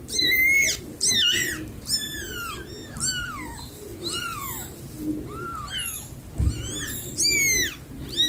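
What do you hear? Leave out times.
Newborn kittens mewing.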